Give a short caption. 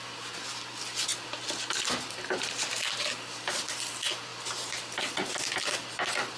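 Irregular crackles, rustles and small taps of plastic-gloved hands pressing and smoothing tape down along the edges of a wooden tray.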